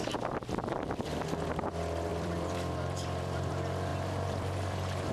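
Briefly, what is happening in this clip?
Motor launch's engine running steadily.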